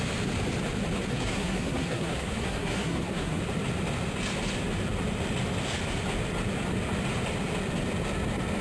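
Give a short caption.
BR Standard Class 8 Pacific steam locomotive No. 71000 'Duke of Gloucester' passing at speed.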